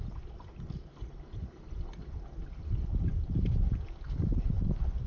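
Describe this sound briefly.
Wind buffeting the microphone as a loud, uneven low rumble on an open boat deck, with scattered clicks and knocks.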